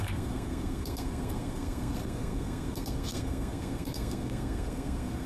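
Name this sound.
computer mouse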